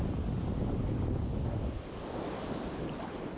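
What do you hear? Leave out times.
Rough surf washing and breaking on a rocky shoreline, with wind buffeting the microphone.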